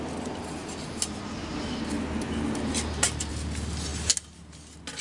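Thin titanium panels and a wire grate of a folding fire box stove clinking lightly as they are handled and unfolded, with a few sharp metal clicks. Under them runs a steady low rumble that stops suddenly about four seconds in.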